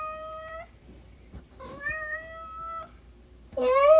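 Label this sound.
cat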